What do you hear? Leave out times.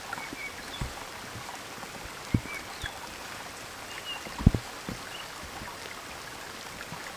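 Rain falling in woodland: a steady hiss with irregular drops landing close by, a few of them sharp and loud.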